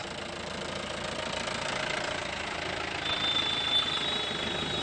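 Mahindra Bolero engine running close by with a steady, knocking clatter. A thin high tone joins about three seconds in.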